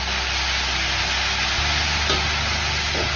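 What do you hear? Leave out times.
Chopped fenugreek leaves, potatoes and brinjal sizzling in oil in a kadai while being stirred and turned with a metal spatula. The hiss is steady, with occasional light scrapes and taps of the spatula on the pan.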